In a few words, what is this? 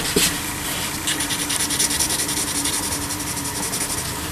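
pencil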